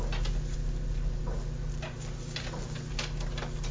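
Pliers pinching down a splice of thin thermostat wires, giving faint scattered clicks and rustles over a steady low hum.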